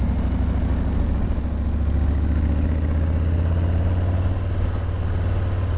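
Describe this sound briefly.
Harley-Davidson Low Rider S motorcycle's V-twin engine running steadily and low-pitched while riding.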